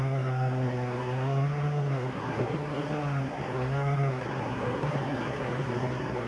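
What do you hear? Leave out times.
Rushing creek water over rocks, with a rock-crawler buggy's engine running at low revs under it, rising and falling as the throttle is worked to crawl over boulders and into the creek.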